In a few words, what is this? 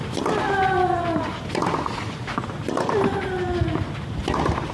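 tennis rally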